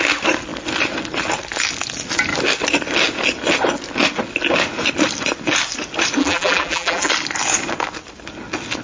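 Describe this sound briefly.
Close-miked chewing of a fresh rice-paper spring roll with lettuce and herbs: moist crunching of the leaves and wet mouth sounds, a steady run of small crackles with a few louder crunches.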